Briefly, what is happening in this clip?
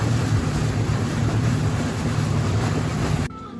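Speedboat running at speed: a steady low engine hum under the rush of wake spray and wind on the microphone.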